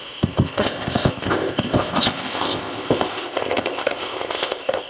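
Irregular wooden knocks and clicks from a wooden chest being handled on a wooden table, its lid opened and the hands working inside it. A faint steady high whine runs underneath.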